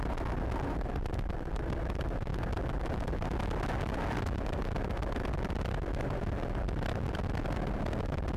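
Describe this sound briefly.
Nissan 240SX's KA24DE 2.4-litre four-cylinder engine running hard on track, heard from inside the cabin. It is very loud throughout, its pitch rising and falling with the revs several times.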